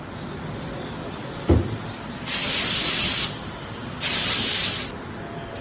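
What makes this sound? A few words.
aerosol spray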